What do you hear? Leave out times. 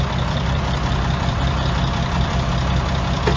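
Heavy diesel engine of construction machinery running steadily.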